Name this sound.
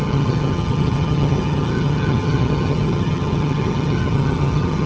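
machinery hum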